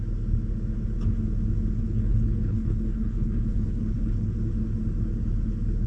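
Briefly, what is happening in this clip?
Steady low rumble.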